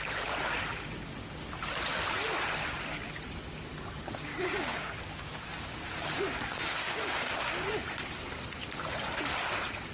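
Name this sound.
waves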